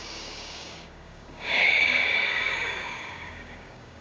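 A woman breathing audibly: a soft breath, then about a second and a half in a louder, longer breath that slowly fades.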